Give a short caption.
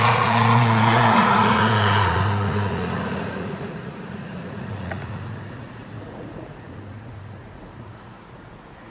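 Beechcraft King Air 350's twin turboprop engines at takeoff power through the takeoff roll and liftoff, with a low steady propeller drone.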